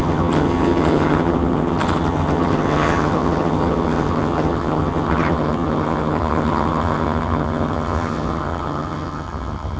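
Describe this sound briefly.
Motorcycle engine running with road noise as the bike rides slowly along, getting louder and quieter as it speeds up and slows. Other vehicles are heard passing.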